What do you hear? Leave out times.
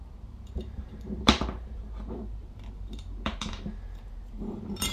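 Small metal bracket plates and screws being handled on a wooden workbench: irregular clinks and knocks as the parts are picked up, set down and fitted together.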